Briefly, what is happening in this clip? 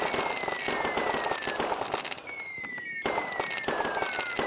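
Fireworks going off in a dense barrage of crackles and bangs.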